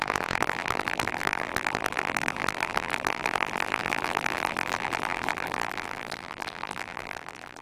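Audience applauding: dense, steady clapping that thins out and fades near the end.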